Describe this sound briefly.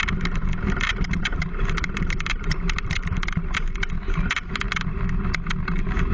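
Wheels rolling fast over a rough dirt trail, heard from a handlebar-mounted camera: a continuous rumble with many small rattles and knocks from the bumps.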